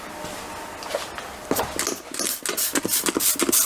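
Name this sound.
spray bottle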